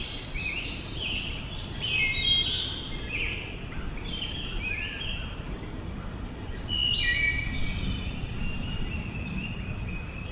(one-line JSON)
{"title": "Frances Slocum Cemetery, County Rd 900 S, Wabash, IN, USA - Frances Slocum Cemetery, late afternoon", "date": "2020-07-23 18:15:00", "description": "Sounds heard in the woods behind Francis Slocum Cemetery. Recorded using a Zoom H1n recorder. Part of an Indiana Arts in the Parks Soundscape workshop sponsored by the Indiana Arts Commission and the Indiana Department of Natural Resources.", "latitude": "40.70", "longitude": "-85.91", "altitude": "252", "timezone": "America/Indiana/Indianapolis"}